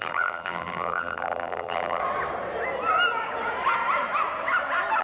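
Many dogs barking, yipping and whining at once: a constant overlapping din of high yips, with sharper barks standing out every second or so.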